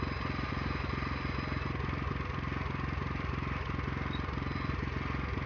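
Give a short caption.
Small engine of a walk-behind power tiller running steadily at idle, an even low drone.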